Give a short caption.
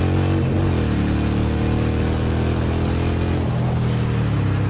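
Cruiser motorcycle engine accelerating through the gears.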